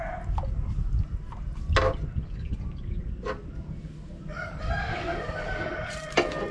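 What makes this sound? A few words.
rooster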